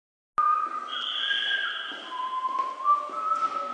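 High whistled tones: a few held notes that step from one pitch to another, starting with a click about half a second in after silence.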